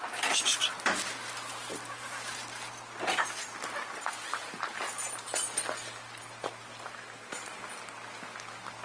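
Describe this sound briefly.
A golden retriever moving about close by on gravel, with scattered crunches and clicks.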